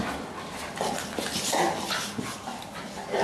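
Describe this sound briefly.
A Bullmastiff and a Rottweiler puppy play-fighting, giving a few short separate dog vocal sounds.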